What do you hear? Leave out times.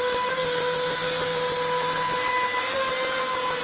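Trim router spindle on a CNC machine running with a steady whine while its bit cuts through birch plywood.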